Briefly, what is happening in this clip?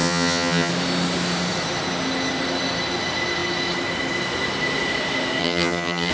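São Paulo Metro trains in the station: a steady electric hum with several held low tones over running noise, and wheels squealing.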